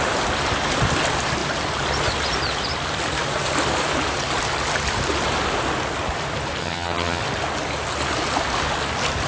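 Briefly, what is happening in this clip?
Small choppy waves lapping and splashing against the rocky lakeshore, a steady wash of water noise.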